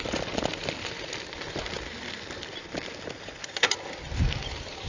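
Bicycle rolling over a rough dirt road: steady tyre noise with small rattles and clicks from the bike, and a few sharper clicks about four seconds in.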